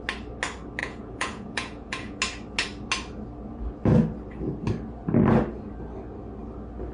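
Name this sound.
glass bowl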